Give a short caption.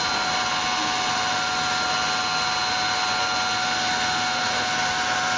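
5-axis CNC machine running a cut: a steady machining hiss with a high spindle whine made of several fixed tones.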